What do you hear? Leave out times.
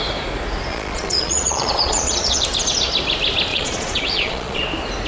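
Several songbirds singing in the surrounding forest.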